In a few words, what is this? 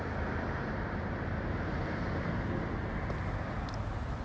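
motor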